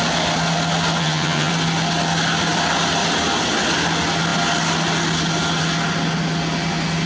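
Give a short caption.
Cessna Citation X's twin rear-mounted Rolls-Royce AE 3007C turbofans running steadily at low power as the jet sits on the runway: a loud, even rush of jet noise with a steady low hum and a fainter whine.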